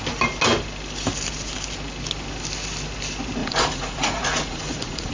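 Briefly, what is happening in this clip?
Soft handling sounds of crocheted yarn leaves being pressed and turned around a glue-coated wire stem.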